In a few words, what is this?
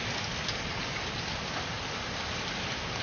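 hail storm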